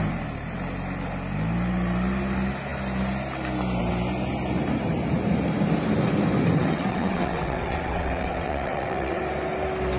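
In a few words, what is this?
skid-steer loader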